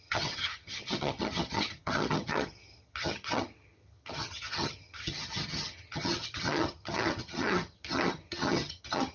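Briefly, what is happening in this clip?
Stick of willow charcoal scratching and rubbing across a large sheet of cartridge paper.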